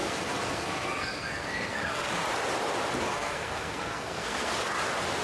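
Ocean waves washing onto a beach, a steady surf hiss that swells twice as waves break. A few faint, short whistle-like calls sound in the first two seconds.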